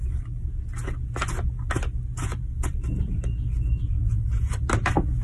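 Tarot cards being handled: a few faint, short rustles and light taps, scattered and then a quick pair near the end, over a low steady hum.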